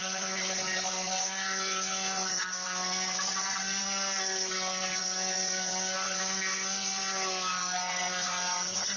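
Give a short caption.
Black+Decker random orbital sander running steadily on a rusted steel shovel blade, sanding off the rust, with a loud electric motor hum and a high whirr.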